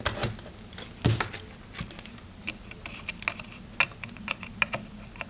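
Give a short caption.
Irregular light clicks, taps and short scrapes of a soldering iron tip against the pins of a surface-mount chip and the circuit board, as the chip is worked loose with ChipQuik low-melt solder.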